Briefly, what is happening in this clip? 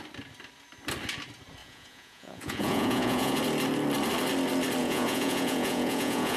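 Motorcycle being kick-started.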